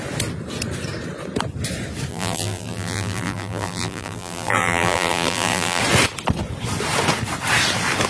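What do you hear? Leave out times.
Handling noises: rustling and crinkling while eggs are taken from their tray.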